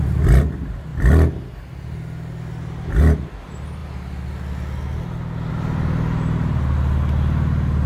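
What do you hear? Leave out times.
BMW M4's twin-turbo straight-six idling and revving, with several loud, sharp bangs.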